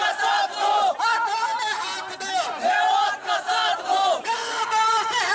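A crowd of young men shouting protest slogans together, loud, in short repeated bursts.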